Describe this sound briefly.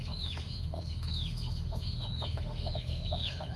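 Chickens in a yard.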